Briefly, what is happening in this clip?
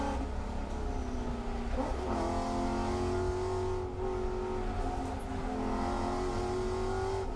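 Race-prepared Ford Mustang engine heard from inside the cockpit at speed on track, its pitch repeatedly climbing under acceleration and dropping at gear changes.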